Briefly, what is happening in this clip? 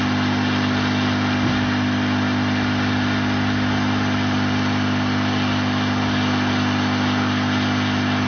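Hot air rework gun blowing steadily at 50% airflow onto a circuit board to reflow solder paste under surface-mount resistors: an even motor hum under a rushing hiss of air, with two faint ticks.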